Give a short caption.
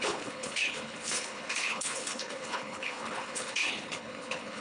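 Workshop handling sounds.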